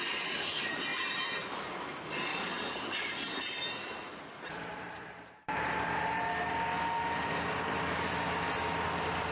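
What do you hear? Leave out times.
Freight train wheels squealing on the rails in high, broken bursts. After an abrupt cut comes the steady drone of a GM GT22CW diesel locomotive, with a constant high whine over it.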